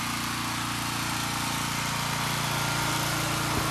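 Gas engine of a Simpson pressure washer running steadily while the spray gun is idle, with one short knock near the end.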